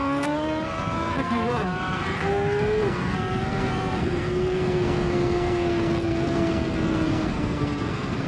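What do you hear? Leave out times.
2016 BMW S1000RR's inline-four engine at race pace.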